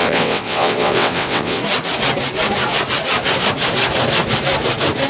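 Quick, evenly spaced back-and-forth rubbing strokes, several a second, like a hand tool working a surface.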